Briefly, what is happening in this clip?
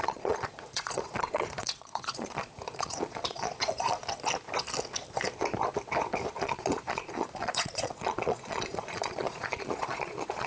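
Close-miked chewing and biting of grilled octopus skewers, a dense run of wet clicks and squelches, broken by short pauses a few times.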